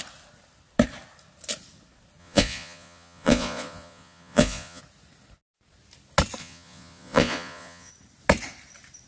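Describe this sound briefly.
A machete chopping into a wooden trunk near its base.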